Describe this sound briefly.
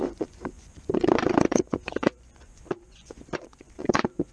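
Metal clanks, knocks and scrapes as a Midland air compressor is taken apart on a steel workbench: a piston is worked out of its bore and the cast-iron block is turned over.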